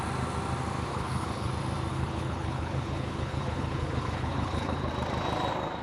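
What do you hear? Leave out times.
Diesel multiple-unit train engine running steadily.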